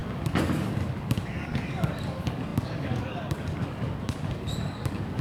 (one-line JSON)
{"title": "垂葉榕道, National Taiwan University - Chirp and Basketball Sound", "date": "2016-03-04 15:47:00", "description": "Chirp and Basketball Sound, Bicycle sound\nZoom H2n MS+XY", "latitude": "25.02", "longitude": "121.54", "altitude": "12", "timezone": "Asia/Taipei"}